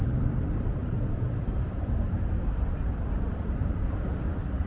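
Car engines idling in a crowded car park, a steady low rumble with no single engine standing out.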